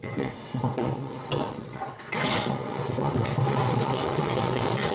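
Three-frame hand-cranked stainless steel honey extractor being spun up: a few knocks as the crank starts turning, then a steady metallic whirring and rattling of the gearing and frame basket inside the steel drum, growing louder from about two seconds in.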